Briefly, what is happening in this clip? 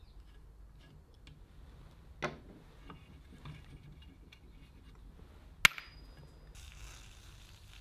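Cast-iron and steel parts of a Stanley Bedrock No. 608 jointer plane being handled and set down on a wooden workbench while it is taken apart.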